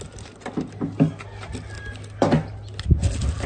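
Handling noise of a bagged replacement headlight being worked into a car's front end: the plastic bag crinkles and rustles, with a few sharp knocks of plastic against the body, the loudest two about halfway and three quarters through.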